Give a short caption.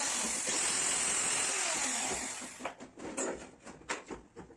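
Handheld electric router on a flat base plate, running and cutting plywood.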